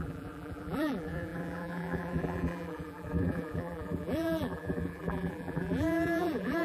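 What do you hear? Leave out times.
HPI Savage 25 RC monster truck's small nitro engine revving up and down in short bursts as the throttle is blipped.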